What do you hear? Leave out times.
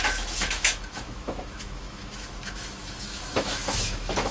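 Metal Venetian blind slats being slid out through the ladder cords.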